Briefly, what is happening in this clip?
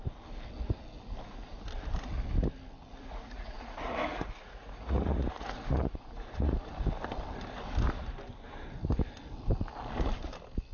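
2021 Polygon Siskiu T7 full-suspension mountain bike descending a dirt and gravel trail: tyres rumbling over the ground, with frequent irregular knocks and rattles as it hits bumps.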